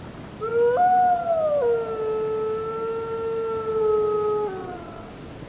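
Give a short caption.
Wolf howling: a fading tail of one howl.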